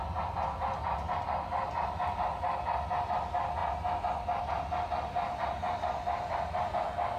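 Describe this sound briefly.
Sound-equipped HO-scale Broadway Limited 2-10-4 steam locomotive chuffing in a rapid, steady rhythm, growing louder as it approaches.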